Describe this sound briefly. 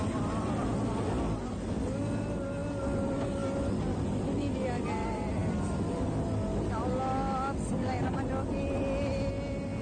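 Loud rumble and rush of a small family roller coaster running along its track.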